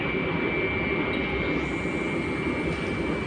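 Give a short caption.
Steady industrial machinery noise on a foundry floor.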